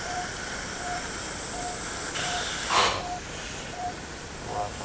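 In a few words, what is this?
surgical drill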